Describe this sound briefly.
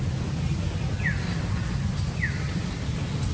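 Insects buzzing steadily outdoors, with scattered short, high, falling chirps.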